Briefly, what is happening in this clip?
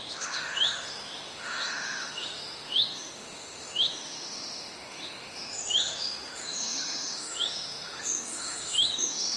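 Birds singing and calling in a dense chorus.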